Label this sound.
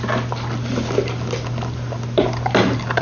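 dog eating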